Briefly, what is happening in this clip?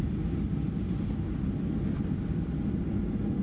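Cabin noise of a Boeing 737-400 with CFM56-3 engines slowing on the runway after landing: a steady, loud rumble of engines and wheels on the concrete.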